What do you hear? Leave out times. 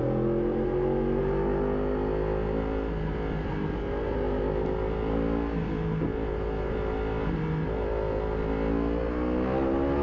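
2020 Yamaha MT-10 SP's 998 cc crossplane inline-four running through an Akrapovic exhaust under riding, its note stepping up and down with throttle and gear changes.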